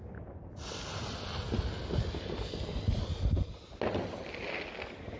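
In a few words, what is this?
fireworks cake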